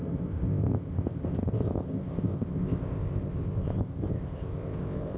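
Wind buffeting the microphone on the open deck of the Hakone pirate ship Victory, over the steady low hum of the ship under way.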